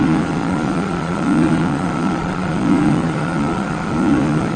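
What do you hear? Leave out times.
110-ton Aida NC1-110 gap-frame mechanical punch press running in continuous mode.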